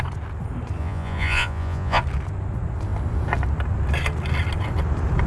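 Scattered scrapes and clicks of a preformed splice shunt's rods being wrapped around a stranded overhead conductor with fiberglass hot sticks, over a steady low rumble.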